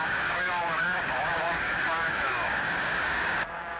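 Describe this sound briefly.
Garbled voice transmission over a narrow, noisy radio link with steady hiss. The words are unintelligible, and it starts and cuts off abruptly.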